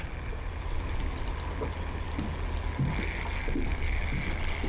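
Small waves lapping and splashing softly against the hull of a small rowing boat, with a steady low wind rumble on the microphone.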